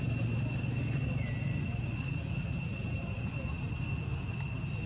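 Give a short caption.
Steady, high-pitched insect drone holding two even tones, over a low background rumble.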